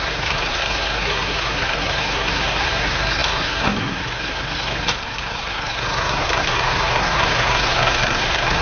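Isuzu Panther's four-cylinder diesel engine idling steadily at full working temperature with a newly fitted thermostat. Two short knocks about three and a half and four and a half seconds in. From about five and a half seconds in, with the bonnet up, the engine comes through louder.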